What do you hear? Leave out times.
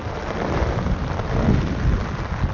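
Strong storm wind gusting against a GoPro's microphone, a heavy low rumble with the hiss of heavy rain.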